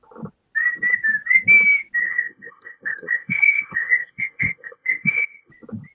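A person whistling a tune of quick short notes for about five seconds.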